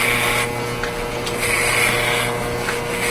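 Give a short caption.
Corded electric hair clippers humming faintly as they shave a head close to the scalp.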